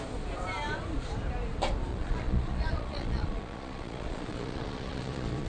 成功市場, Da’an Dist., Taipei City - Walking in the market
Walking in the market